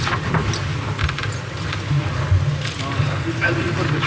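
Room ambience of a crowded assembly chamber: a low murmur of voices with scattered small clicks and rattles at irregular moments.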